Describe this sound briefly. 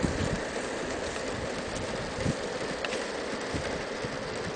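Live-steam garden-scale Aristo-Craft Mikado locomotive running with a steady hiss of steam and a light rattle.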